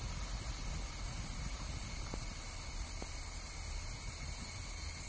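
A vehicle driving along a road: a steady low rumble with wind buffeting the microphone, and a steady high-pitched whine above it.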